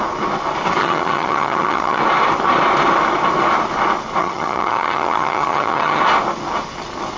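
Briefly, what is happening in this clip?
Oxy-acetylene gas-welding torch flame hissing steadily while steel is gas-welded with a filler rod.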